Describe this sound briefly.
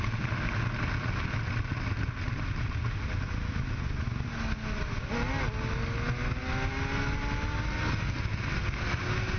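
Suzuki sportbike engine running at road speed, largely buried under heavy wind rush on the camera microphone.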